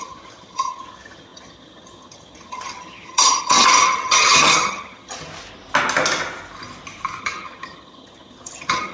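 Tableware clattering during a meal of rice: a few short clinks and scrapes of dishes and cutlery, with the longest and loudest cluster about three and a half to five seconds in.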